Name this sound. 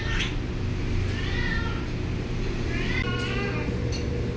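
cat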